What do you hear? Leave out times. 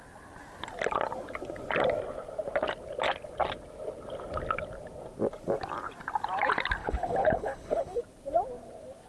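Muffled underwater sound through an action camera's waterproof housing: a steady low hum and gurgling water, broken by frequent sharp clicks and knocks.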